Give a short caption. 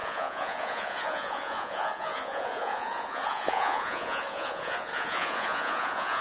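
Many people laughing continuously, a dense crowd laughter without a break.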